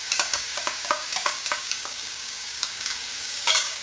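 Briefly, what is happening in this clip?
Soaked poha scraped out of a steel bowl into a hot steel kadhai of spinach over a steady sizzle.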